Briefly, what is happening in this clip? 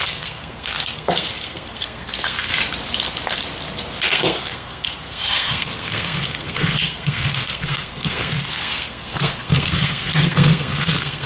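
Gloved hands smearing thick chili seasoning paste over a napa cabbage leaf and pressing the kimchi filling onto it.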